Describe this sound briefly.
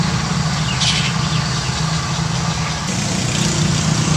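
Small motorcycle engine running as it passes along a road.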